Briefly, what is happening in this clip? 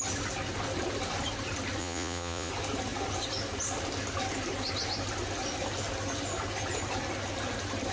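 Steady trickle of running water.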